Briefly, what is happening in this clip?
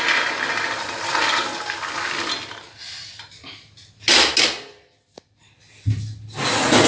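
Dry-roasted peanuts poured from a steel kadhai onto a steel plate.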